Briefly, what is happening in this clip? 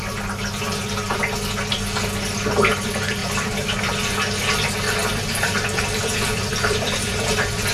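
Gorenje WA 65205 washing machine drum turning through a wash, heard from inside the drum: water and suds sloshing over the perforated steel under a steady low hum.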